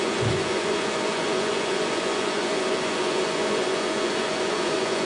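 Bitmain Antminer L3+ mining rig's cooling fans running at high speed under mining load: a loud, steady rush of air with a steady hum through it.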